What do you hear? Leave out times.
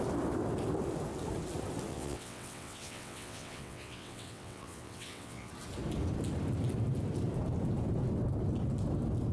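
Two rolls of thunder over steady rain.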